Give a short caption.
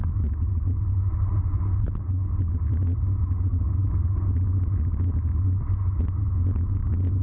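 Steady wind rumble over a handlebar-mounted camera on a road bike descending at about 40 km/h, mixed with tyre noise on the asphalt. Faint light clicks and rattles come through here and there.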